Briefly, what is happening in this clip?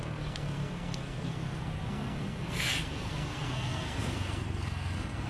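Small motor vehicle engines running in street traffic, a low steady hum that shifts pitch a couple of times.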